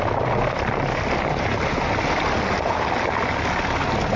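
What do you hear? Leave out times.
Electric trolling motor humming steadily, with a few knocks against the boat.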